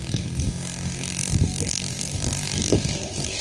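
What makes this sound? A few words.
motor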